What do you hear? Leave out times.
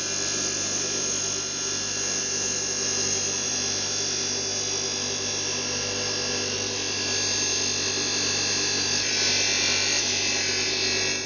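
Power tool working stone, cutting into a badly cracked agate nodule.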